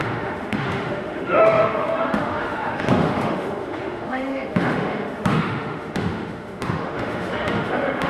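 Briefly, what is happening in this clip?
Basketball bouncing on a hardwood gym floor during a game, a series of irregular sharp thuds, with voices of players and spectators calling out.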